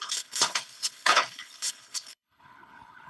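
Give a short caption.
A spatula scraping and knocking against the pan while stirring frying pork sisig, over a light sizzle.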